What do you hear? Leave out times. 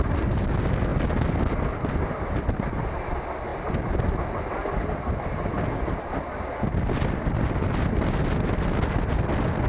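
DR1A diesel multiple unit running at speed, heard through an open carriage window: a steady, loud rush of wheel, rail and wind noise.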